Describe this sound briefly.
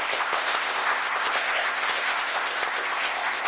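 A large seated audience clapping in a sustained round of applause.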